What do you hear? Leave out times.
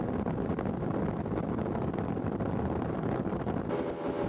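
Motorboat under way: its engine runs steadily at speed.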